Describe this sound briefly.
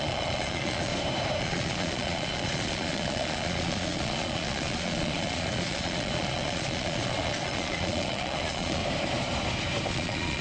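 Diesel-hauled freight train passing over a level crossing.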